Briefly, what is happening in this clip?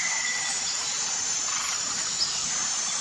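Outdoor insect and bird ambience: a steady high-pitched insect drone.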